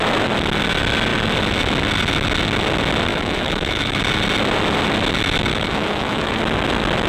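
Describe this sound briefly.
RC model airplane's motor and propeller heard from a camera mounted on the plane: a few clicks.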